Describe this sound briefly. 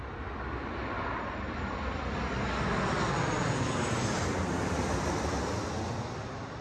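An airliner passing overhead.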